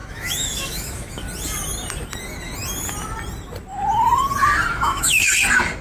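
High-pitched animal calls: a run of quick chirps, then a rising squeal about three and a half seconds in and a loud, shrill shriek near the end.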